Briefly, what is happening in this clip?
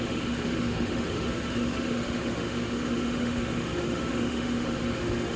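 2001 York 2-ton air conditioner running steadily: an even hum with a few steady tones over a constant rush of fan noise.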